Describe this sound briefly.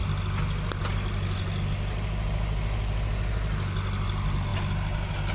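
Diesel engines of JCB backhoe loaders running steadily as they dig and load earth, a continuous low drone.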